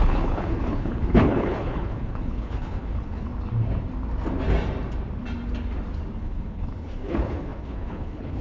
berlin: nansenstraße - the city, the country & me: demolition of a warehouse
demolition of a warehouse, excavator with grab breaks up parts of the building
the city, the country & me: march 2, 2016